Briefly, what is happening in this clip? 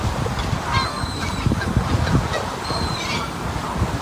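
A flock of Canada geese honking on and off over a steady low rumble.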